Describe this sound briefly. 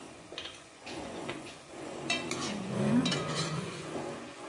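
Knocks and clinks of a utensil against a stew pot.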